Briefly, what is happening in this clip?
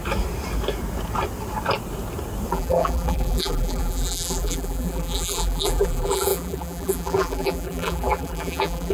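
Close-up eating sounds: crunching bites into a crispy, consommé-dipped birria taco shell and chewing, with many small sharp clicks and crackles throughout.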